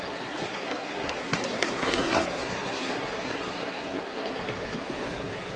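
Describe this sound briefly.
Steady rush of flowing creek water.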